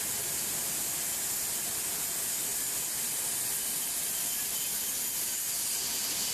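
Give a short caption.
Chana roaster machine running: a steady, loud rushing noise from its fired drum and furnace, with roasted chana spilling out of the turning drum.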